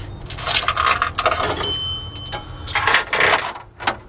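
Loose metal parts clinking and rattling as they are handled: several short clattering bursts, with a brief ringing metallic note about two seconds in and a single knock near the end.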